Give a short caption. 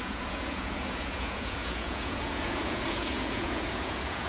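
Jet engines of an Airbus A350-1000 on final approach, passing low overhead.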